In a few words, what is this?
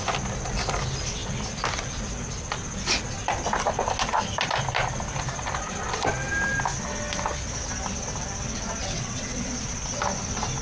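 socket wrench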